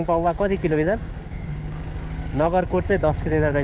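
A motorcycle engine runs steadily at cruising speed, a low even hum under a man's talking. The hum is heard on its own for about a second and a half in the middle.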